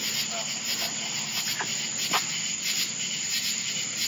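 Crickets chirping in a steady, pulsing night chorus, with a low steady hum underneath.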